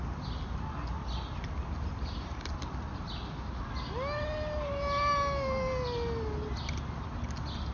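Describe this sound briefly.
A cat's drawn-out yowl at another cat in a standoff.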